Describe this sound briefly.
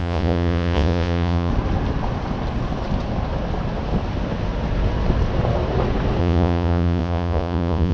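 Trail-driving noise of a 2020 Toyota 4Runner TRD Off Road on a rough dirt track: a steady low rumble of engine and tyres with wind hiss on the microphone and scattered small knocks.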